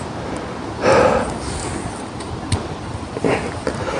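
A man breathing out softly, two or three faint breaths in cold night air, with one sharp click about halfway through.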